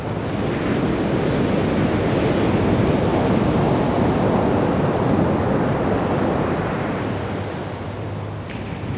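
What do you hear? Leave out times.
Ocean surf breaking and washing up a sandy beach.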